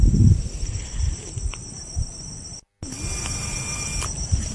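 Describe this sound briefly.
Insects chirring steadily in grassland, a continuous high-pitched pulsing.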